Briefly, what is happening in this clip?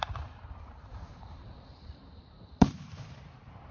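Aerial firework shells bursting, with three sharp bangs.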